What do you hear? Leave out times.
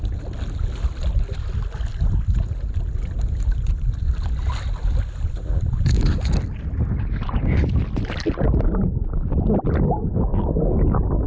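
Water sloshing and gurgling against a kayak-mounted camera, with wind on the microphone.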